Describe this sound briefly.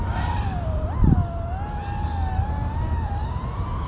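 Five-inch FPV freestyle quadcopter's brushless motors and props whining, the pitch swinging up and down as the throttle changes through flips and dives, over a low rumble.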